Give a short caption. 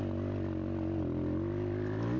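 Dirt bike engine running.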